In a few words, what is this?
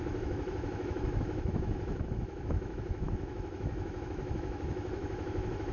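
motorcycle engine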